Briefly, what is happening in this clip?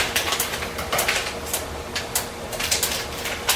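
Boiling water with oil in a large stockpot, bubbling and popping irregularly over a low steady hum.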